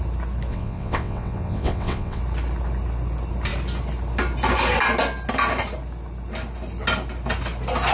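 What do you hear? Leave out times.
Occasional knocks and clinks of cookware and utensils around a stainless steel cooking pot.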